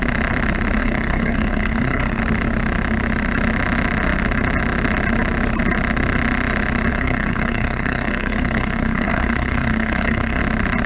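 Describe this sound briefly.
Small boat's outboard motor running steadily, an even engine hum with no change in speed.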